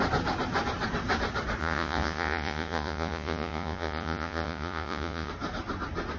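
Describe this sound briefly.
Steam locomotive 2890 'Douglas' passing at work with a train of passenger coaches.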